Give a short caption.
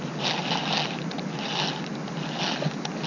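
Baitcasting reel being cranked in spurts, its gears whirring with each run of handle turns as line is retrieved.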